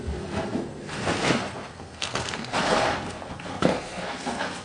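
Rustling and handling noise from a shopping bag being rummaged through, in several irregular bursts.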